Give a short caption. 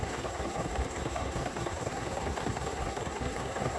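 Diesel engine of a Jenbacher JW 15 narrow-gauge field-railway locomotive idling steadily with a rapid, even knocking beat.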